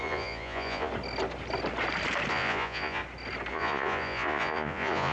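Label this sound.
cricket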